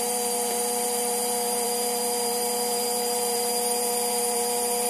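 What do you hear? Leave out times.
xTool D1 Pro 40W diode laser engraver running while cutting thin basswood plywood: a steady hum made of several steady tones.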